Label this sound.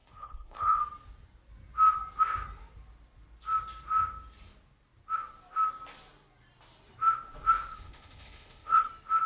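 whistle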